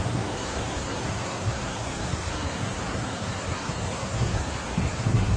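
Ocean surf washing onto a sand-and-pebble beach, a steady hiss, with a low wind rumble on the microphone that grows near the end.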